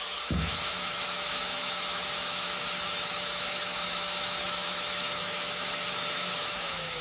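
Makita 9556 electric angle grinder running free at a steady pitch, very smooth, with one sharp knock about half a second in. Near the end it is switched off and its whine falls steadily as it spins down.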